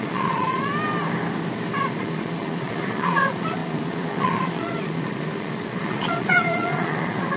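Cats meowing and chattering through a laptop's small speaker: a string of short, faint calls, some sliding in pitch, with a louder call about six seconds in.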